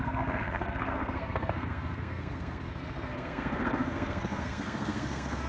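A car drives past close by on a wet street and is loudest about three and a half seconds in. Low wind rumble buffets the microphone throughout.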